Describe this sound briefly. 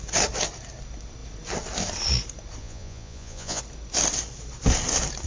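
Hands working at close range.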